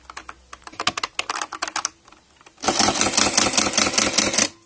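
Keys of a Sharp Compet desktop printing calculator clicking as numbers are tapped in. Then its print mechanism chatters in a fast, even rattle for about two seconds, printing onto the paper tape.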